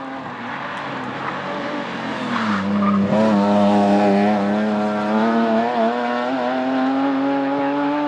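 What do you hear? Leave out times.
Hill-climb race car engine running hard at high revs.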